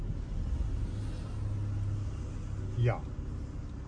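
Steady low engine and road rumble heard from inside a taxi cabin while driving. About three seconds in, a man briefly says "Ja".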